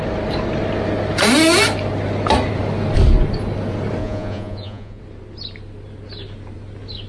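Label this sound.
drinks fridge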